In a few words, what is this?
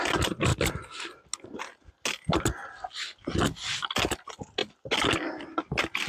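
trekking poles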